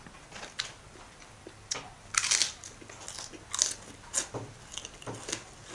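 Crunching of kerupuk crackers being bitten and chewed along with rice. A loud cluster of crunches comes about two and a half seconds in, followed by a few more sharp crunches and quieter chewing.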